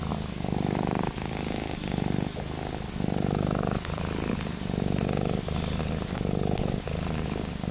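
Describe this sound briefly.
A domestic cat purring close up while being scratched under the chin.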